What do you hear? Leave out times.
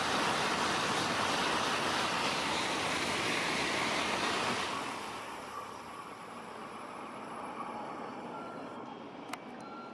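Tokaido Shinkansen train passing through the station at speed without stopping.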